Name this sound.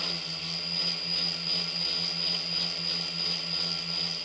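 drone motor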